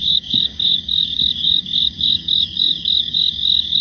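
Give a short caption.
Chorus of calling night creatures: a high, pulsing trill repeated steadily throughout.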